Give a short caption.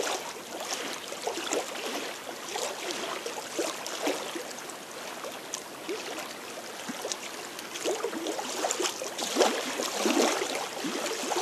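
Small lake waves lapping and splashing irregularly against shoreline rocks.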